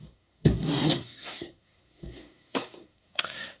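A string of short knocks and rubs as printed plastic parts and a stepper motor are handled, picked up and set down on a cutting mat.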